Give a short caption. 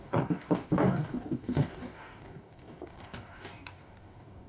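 Rice bowls and chopsticks knocking and clinking on a dinner table.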